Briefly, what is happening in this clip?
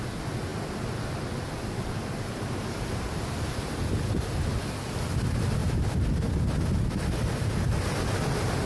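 Hurricane-force wind gusting through palm trees with heavy rain, the gusts buffeting the microphone in surges.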